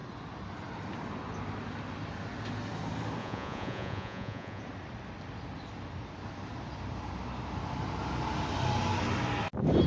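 Street traffic: cars and a city bus running past, growing louder over several seconds. About nine seconds in, the sound breaks off abruptly and a louder, rougher noise follows.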